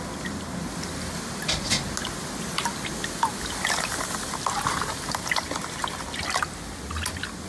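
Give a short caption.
Concentrates being panned in a plastic gold pan: quiet swishing and sloshing of water with scattered sharp clicks of gravel and sand against the plastic.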